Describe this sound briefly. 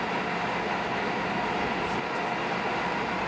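A ferry's engines running, a steady mechanical drone with a low rumble and a few held tones over it.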